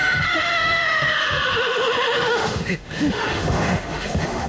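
A horse whinnies in one long, wavering call that slowly falls in pitch over about three seconds while it bucks under a rider, its hooves thudding on the ground. More hoof thuds and scuffling follow after the call ends.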